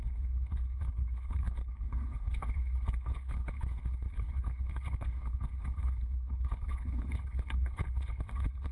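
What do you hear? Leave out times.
Steady wind buffeting on the microphone of a camera riding on a moving mountain bike, with many small rattles and knocks as the bike rolls over a rough dirt trail.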